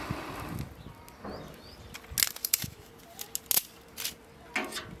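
Dry twigs and kindling snapping with sharp cracks, several in quick succession in the middle and a few single cracks after, following a short rush of noise at the start.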